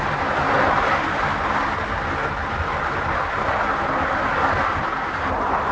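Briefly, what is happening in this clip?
Steady driving noise of a car on the road: tyre and wind rush with a low engine hum underneath.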